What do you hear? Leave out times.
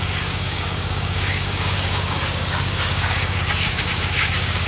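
Pressure washer wand hissing as it sprays a foaming sodium hypochlorite and surfactant cleaning solution onto stone entry steps, over a steady low hum from the machine.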